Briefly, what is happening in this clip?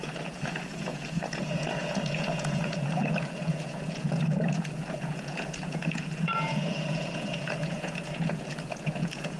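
Underwater sea ambience picked up by a submerged camera: a steady wash of water noise with scattered small clicks and pops, a few of them louder.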